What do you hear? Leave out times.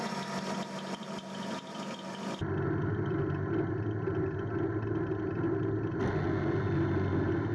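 Drill press running, its twist bit cutting through the plastic dial cover of a bathroom scale: a loud, steady motor hum with the noise of the cut.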